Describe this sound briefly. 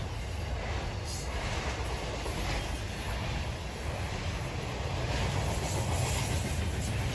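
Double-stack intermodal freight train's well cars rolling past close by: a steady low rumble with scattered clicks and clanks from the wheels and car connections.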